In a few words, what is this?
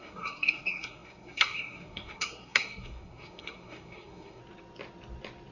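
spoon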